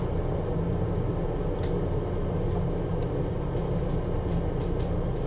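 Steady low hum of bench equipment, with a few faint light clicks from a small flex cable being handled.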